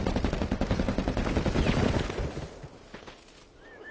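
AR-10 rifle firing fully automatic: one long, fast, even burst of about two and a half seconds, with the shots echoing away after it stops.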